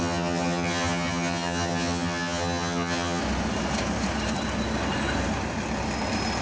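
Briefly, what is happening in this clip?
Diesel locomotives moving slowly along a rail yard track: a steady low engine drone, with faint high wheel squeals now and then.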